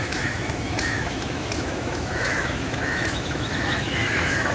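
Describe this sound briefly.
Crows cawing again and again, many short calls through the whole stretch, over a steady low rumble.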